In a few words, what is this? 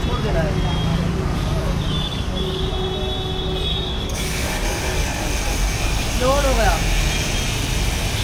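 pressure washer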